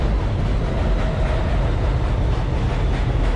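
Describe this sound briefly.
New York City subway train at the elevated platform: a loud steady rumble of wheels and motors.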